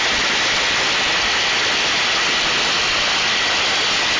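Hovering helicopter heard from the open cabin door: a loud, steady rush of rotor wash and engine noise with a thin, steady high whine running through it.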